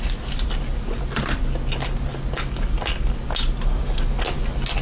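Close-miked chewing of a slice of pizza: irregular wet mouth clicks and light crunches of the crust, roughly one every half second.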